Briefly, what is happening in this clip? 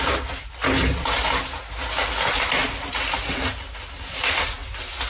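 Plastic packing wrap rustling and crinkling in irregular handfuls as small parts are unwrapped.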